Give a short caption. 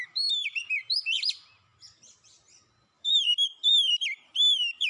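Oriental magpie-robin singing.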